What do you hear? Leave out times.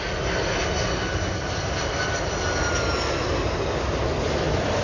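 Airbus A330-200 jetliner on final approach, its jet engines' noise swelling as it comes close, with whining tones that slide down in pitch.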